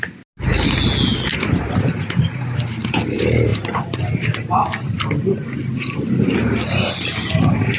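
Footsteps and handheld-camera handling noise from someone walking on paving: irregular crunches and clicks over a steady low rumble, starting after a brief dropout under half a second in.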